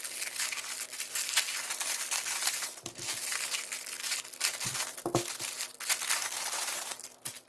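Thin clear plastic packaging bags crinkling and crackling continuously as hands pull them open and unwrap small accessories, dying down just before the end.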